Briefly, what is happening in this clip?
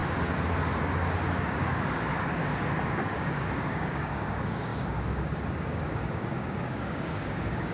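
Road traffic: cars, taxis and minibuses driving past in a steady rush.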